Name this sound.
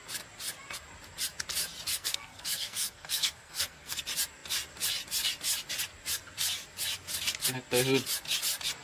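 hand tool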